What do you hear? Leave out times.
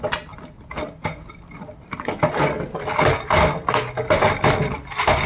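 3D-printed plastic parts clicking and clattering as they are handled, with several sharp snaps as the connector pieces are pressed tightly into the chassis plates.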